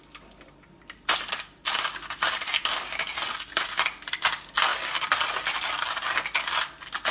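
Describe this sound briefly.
Hario Mini Mill hand coffee grinder's ceramic burrs crunching through coffee beans as the crank is turned, a gritty crackling with two brief pauses; the beans are hard to grind.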